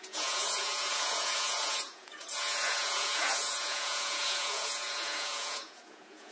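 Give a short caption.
Portable jet pump (high-pressure washer) spraying water onto a split AC indoor unit's evaporator coil, washing out the dirt. The spray hisses in six bursts with short breaks between them as the trigger is pulled and released, and a steady whine runs under it.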